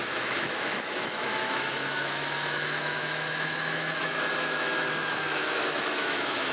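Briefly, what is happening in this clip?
Suzuki GSX650F's inline-four engine running under way, heard from on board over steady wind rush.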